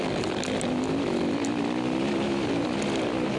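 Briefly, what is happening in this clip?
Racing quad bike engines heard from on board one of the quads, revving up and down as they race in a pack, the pitch rising and falling with the throttle.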